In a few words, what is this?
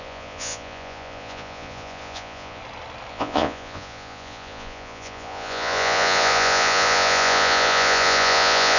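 airbrush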